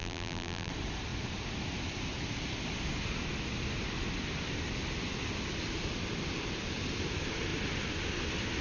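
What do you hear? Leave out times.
Large waterfall's rushing water, a loud steady noise.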